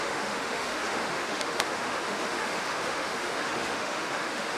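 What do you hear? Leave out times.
River water flowing steadily over a stony bed, a constant even rushing.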